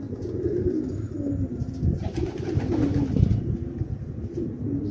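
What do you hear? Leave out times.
Domestic pigeons cooing together in a steady low warbling murmur.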